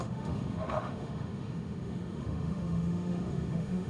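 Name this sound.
hammer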